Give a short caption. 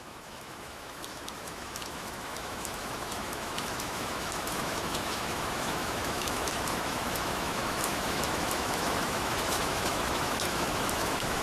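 Steady rain falling.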